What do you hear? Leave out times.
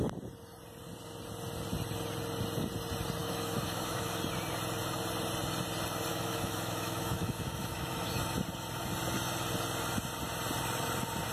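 Engine of a floating weed-clearing tractor running steadily as it drives its paddle wheels through the water, with churning water beneath the engine note.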